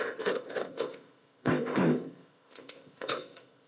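A screwdriver working a metal retaining clip loose on the lens frame of a canopy light fixture: rapid clicking and scraping for about a second, then two loud thunks close together and a sharp click near the end.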